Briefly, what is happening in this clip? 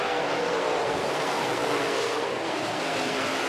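Several dirt modified race cars running on the track, their engines rising and falling in pitch as they rev through the laps, over a steady wash of engine noise.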